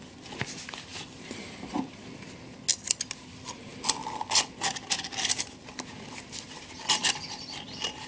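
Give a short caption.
Steel clock mainspring being worked out of its brass barrel by hand.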